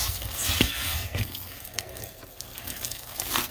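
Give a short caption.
A sponge scrubbing a thick paste of Comet cleanser, baking soda and lemon around a stainless steel sink, in irregular wet rubbing strokes with short pauses between them.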